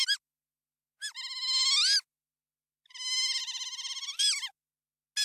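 Otter vocalizing: high, warbling squeals, each about a second long and ending in a quick up-and-down sweep, with a short chirp near the end.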